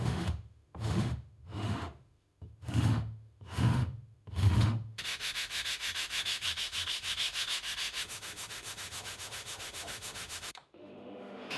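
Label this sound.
rasp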